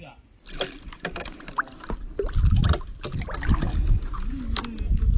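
A hooked bighead carp splashing and thrashing at the surface while it is played in on a long pole rod: irregular sharp splashes, with heavier low surges about two and a half seconds in and again near the end.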